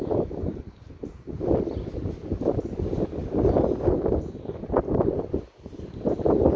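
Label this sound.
wind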